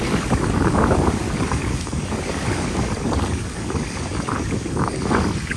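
Wind buffeting the microphone: a rough, rumbling rush that swells about half a second in and again near the end.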